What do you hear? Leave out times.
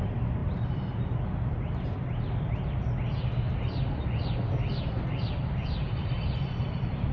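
Wild birds singing in bouts of quick, repeated high chirps over a steady low background rumble.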